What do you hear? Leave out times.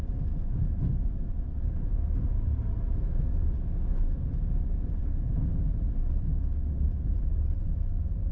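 Steady low engine and road rumble heard from inside a van's cab while it drives along.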